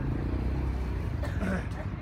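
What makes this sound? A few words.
engine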